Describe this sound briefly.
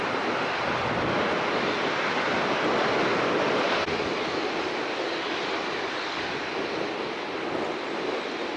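Boeing 787 jet airliner's engines during the landing roll just after touchdown.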